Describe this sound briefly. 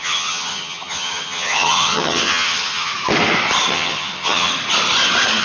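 Electric R/C monster truck's motor and gears whining, rising and falling in pitch as it speeds up and slows.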